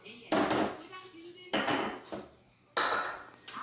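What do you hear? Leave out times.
Dishes and cutlery clattering and clinking in an irregular series of sharp knocks and rattles, with a short ringing after some of them.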